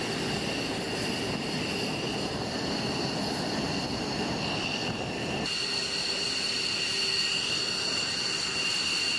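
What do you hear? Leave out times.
Fighter jet engines whining steadily while taxiing: first an F-15's twin jet engines close by.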